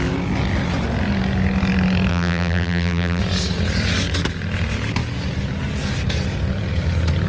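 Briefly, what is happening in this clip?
Off-road 4x4 engines revving hard as the vehicles climb a sand dune, the engine pitch rising and falling again and again with the throttle.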